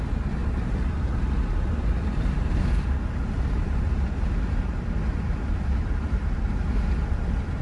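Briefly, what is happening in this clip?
Steady road and engine rumble inside a moving car's cabin, heaviest in the low end, with no distinct events.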